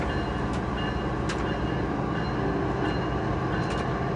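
Diesel locomotive engine running steadily, heard from inside the cab as an even hum with a low drone. A few light clicks break through, about a second apart early on and once more near the end.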